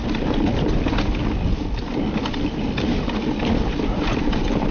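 Electric mountain bike being ridden along a dirt trail: tyres rolling over the ground with frequent clicks and rattles from the bike, a steady low hum, and wind on the microphone.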